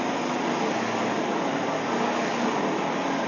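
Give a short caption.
Running chainsaw engine, a steady motor drone that neither rises nor falls.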